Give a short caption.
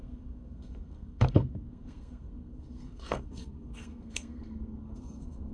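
A pen scratching on paper in quick, dense sketching strokes.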